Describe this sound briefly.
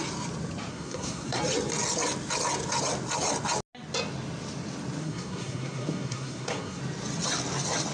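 Metal spoon stirring and scraping gram flour roasting in oil in a steel pan, with repeated irregular scrapes and clinks against the pan.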